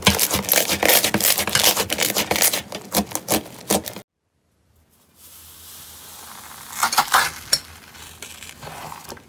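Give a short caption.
Hands squeezing, pressing and poking slime: wet squishing with runs of sharp clicks and crackling pops as air pockets burst.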